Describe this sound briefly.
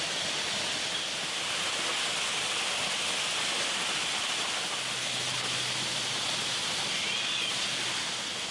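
A stream rushing over rocks, a steady even rush of water.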